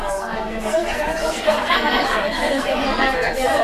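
Many people talking at once in overlapping conversations, a steady room-wide chatter with no single voice standing out.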